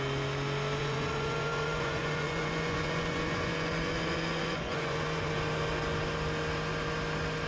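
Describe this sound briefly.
Triumph Street Triple RS's 765 cc inline three-cylinder engine through its stock exhaust, heard onboard while riding.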